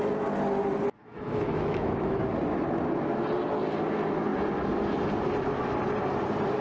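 Late model stock car V8 engines running at speed as race cars pass on the track: a loud, steady engine drone. About a second in, the sound cuts out almost completely and fades back in.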